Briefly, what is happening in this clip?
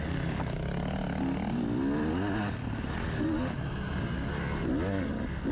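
Off-road motorcycle engine ridden hard on a cross-country course, revving up and falling back again and again as the throttle opens and closes, over a steady low rumble.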